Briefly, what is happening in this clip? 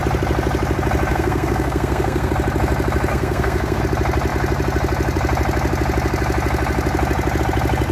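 Mobile rice thresher driven by its red EMEI single-cylinder diesel engine, running steadily with a fast, even pulse.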